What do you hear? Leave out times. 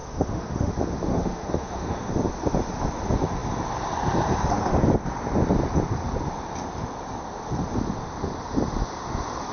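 Street traffic with wind buffeting the phone microphone, a gusty low rumble that rises and falls throughout.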